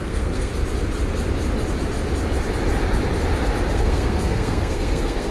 Waves and cicadas, In the woods, The weather is very hot